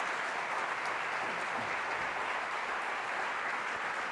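Audience applauding steadily, welcoming a guest speaker as she is introduced.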